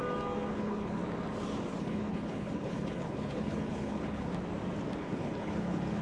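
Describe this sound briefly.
City street traffic ambience.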